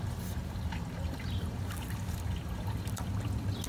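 Hands working a plastic electrical connector on an engine: two sharp clicks, the second about half a second after the first, over a low steady rumble.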